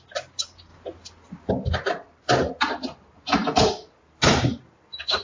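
Cordless drill driving a bolt home in a run of short bursts, with small metallic clicks from the tools between them; the bursts get louder near the end.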